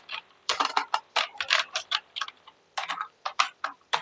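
Computer keyboard being typed on: a quick, irregular run of key clicks with short pauses between bursts.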